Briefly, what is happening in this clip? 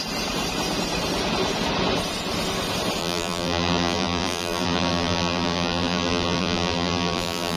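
Band sawmill running steadily while sawing trembesi (rain tree) timber into rafters, a loud, unbroken machine noise.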